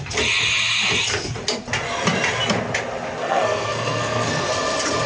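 CNC vertical mill's tool changer swapping tools, with hissing and a few clunks. Then a carbide insert drill cuts into a steel plate under flood coolant: a steady machining whine over the spray of coolant, starting about three and a half seconds in.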